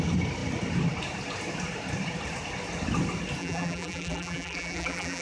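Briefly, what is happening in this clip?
Steady rainfall during a thunderstorm.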